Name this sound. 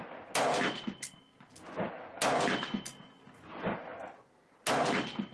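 rifle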